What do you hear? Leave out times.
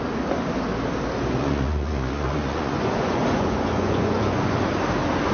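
Steady road traffic noise.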